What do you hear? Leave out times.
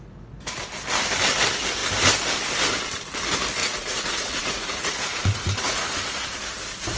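Hot water poured from a pot over chicken bones in a stainless steel bowl.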